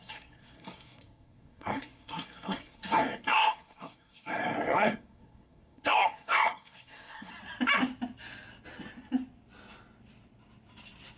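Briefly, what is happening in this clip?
Small dog barking and yipping in short, scattered bursts, with quieter gaps between: excited play barking during a bout of zoomies.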